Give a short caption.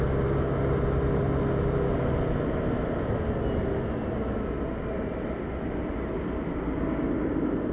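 Vespa scooter's engine running at a steady cruising speed under heavy wind and road rush.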